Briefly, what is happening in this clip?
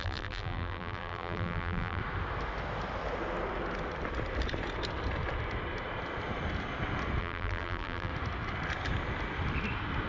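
Wind buffeting the microphone over a low rumble.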